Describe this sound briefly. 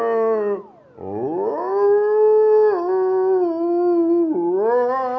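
Dog-like howling: a string of long, wavering cries that slide up and down in pitch, with short breaks between them.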